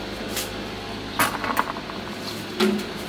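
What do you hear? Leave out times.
Metal ladle knocking and scraping against the inside of a large stainless steel soup pot, in a series of separate clinks.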